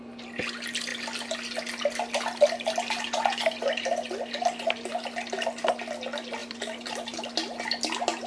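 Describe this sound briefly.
Chicken broth pouring from a carton into a glass measuring cup.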